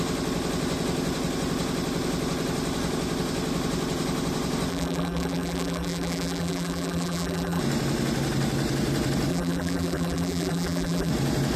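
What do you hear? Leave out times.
Wonyo WY1201CM single-head 12-needle embroidery machine running, its needle bar stitching with a fast, even mechanical clatter.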